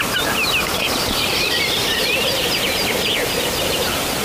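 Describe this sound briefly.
Black grouse cocks lekking: a continuous low bubbling chorus, with other birds chirping and trilling higher above it.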